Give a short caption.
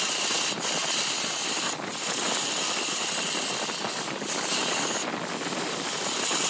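A lathe tool cutting into a spinning blank of glued bamboo chopsticks and epoxy resin: a steady scraping hiss as shavings come off, broken by brief gaps when the tool eases off the wood.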